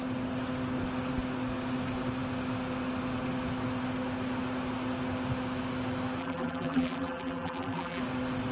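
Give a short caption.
Vacuum running steadily with a constant hum, drawing air through a hose whose nozzle is set at the entrance of a baldfaced hornet nest to suck up returning hornets.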